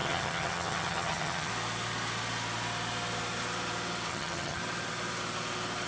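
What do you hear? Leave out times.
Turbo diesel engine of a New Holland 885 Turbo skid steer loader running steadily while it lifts and carries a heavy oak log, its note wavering slightly.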